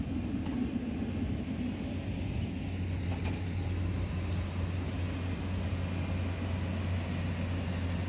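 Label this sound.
construction machinery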